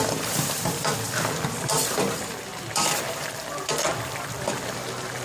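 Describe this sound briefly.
Bitter gourd and pork sizzling in a nonstick wok, stirred with a wooden spatula whose scrapes and knocks against the pan come at irregular intervals over a steady frying hiss.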